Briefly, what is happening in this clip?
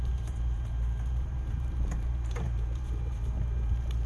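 Steady low drone of fire engines' diesel engines running, with faint steady whining tones above it and scattered faint clicks.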